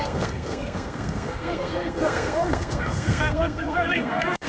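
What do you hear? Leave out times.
Rugby players shouting to each other across the pitch, several overlapping calls over outdoor background noise.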